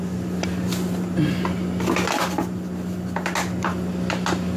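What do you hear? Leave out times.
Paper flour bag crinkling and a plastic measuring cup scooping and knocking, as a cup of flour is measured out: scattered short clicks and rustles.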